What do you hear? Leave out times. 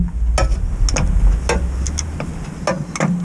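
Hand ratchet clicking in runs of quick strokes on a long extension, backing out a bolt holding the Subaru's manual transmission to the engine.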